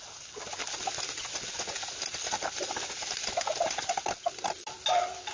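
Ground beef and green bell pepper frying in a pot, a utensil stirring and scraping through them with many small clicks over a sizzling hiss, and two sharp knocks of the utensil on the pot near the end.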